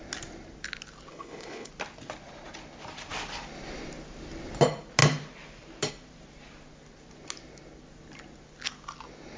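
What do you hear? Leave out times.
Eggs being cracked and broken open by hand over a glass bowl.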